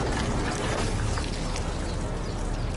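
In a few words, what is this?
hand pump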